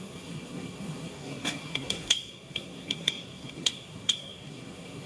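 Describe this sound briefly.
Wooden rolling pin rolling out a stuffed aloo paratha on a floured countertop.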